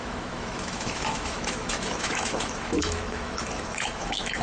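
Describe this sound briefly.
Close-miked eating sounds: a mouthful of rice and beef being chewed, with small wet clicks and smacks.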